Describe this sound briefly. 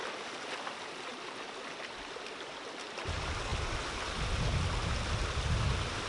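Shallow stream rushing over rocks: a steady wash of running water.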